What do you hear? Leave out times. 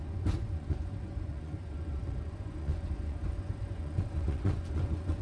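Boeing 737-800 cockpit noise on the landing rollout under manual braking: a steady low rumble from the wheels and airframe rolling on the runway, under a faint steady hum, with a few light clicks.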